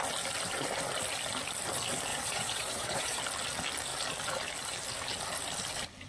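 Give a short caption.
Pieces of rohu fish sizzling loudly as they fry in hot oil in a metal wok, the hiss easing slowly.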